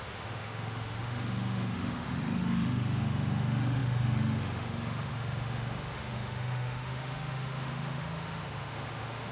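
Low motor hum over a steady hiss, swelling over the first few seconds and easing off after about five seconds.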